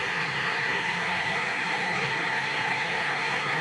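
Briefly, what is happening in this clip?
Steady mechanical hum with a high hiss, carried through the water.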